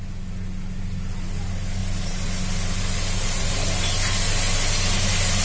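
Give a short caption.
Chopped tomato and onion sizzling in hot oil in a metal pot while a perforated steel ladle stirs and scrapes against the pan, sautéing the tomato down.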